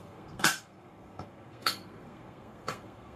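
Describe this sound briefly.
Hard plastic and wire parts of a fishing gun clicking and knocking against each other and the counter as a wire foot stirrup is pushed into the hole at the gun's butt.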